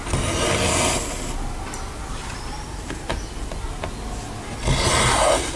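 Cotton embroidery thread pulled through 14-count cross-stitch fabric: two pulls, each about a second long, about half a second in and again near the end, with a few light clicks between.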